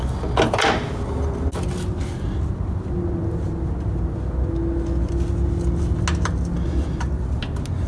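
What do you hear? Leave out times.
Irregular metallic clinks and knocks as an upper control arm and its bolts and tools are handled and fitted to the truck's frame.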